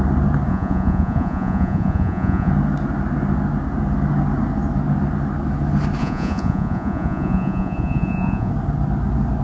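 Recovery truck's engine running at a steady idle. A few light clicks come about two-thirds of the way in, followed by a faint brief high whistle.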